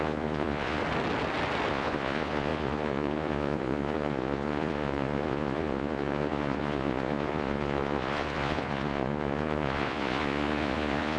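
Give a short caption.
Paramotor engine and propeller running at steady cruise power in flight, with heavy wind buffeting on the microphone.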